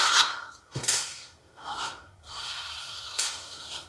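Half-inch tape being pulled off the roll and pressed along the edge of a sheet-metal panel: several short, scratchy pulls, roughly one a second.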